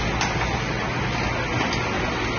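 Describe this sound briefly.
Paper plate making machine running with a steady mechanical hum from its belt-and-pulley drive, with sharp clicks and knocks now and then as the dies press down.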